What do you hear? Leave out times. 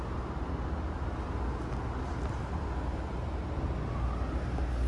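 Steady low mechanical rumble and hum of a cruise ship's machinery as the mooring line is wound back aboard.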